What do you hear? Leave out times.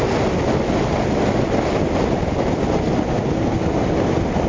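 Short-track stock car engine running at racing speed from onboard, mixed with heavy wind and road noise. Its pitch sinks and rises slowly as the car works round the track.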